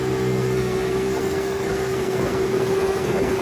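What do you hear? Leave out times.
A boat's outboard motor running at a steady speed, a constant drone.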